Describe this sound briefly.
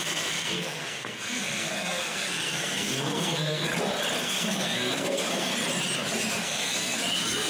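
Electric RC monster truck running on a smooth concrete floor: a high motor and gear whine that rises and falls with the throttle, over tyre noise. A few sharp knocks as it bounces over obstacles.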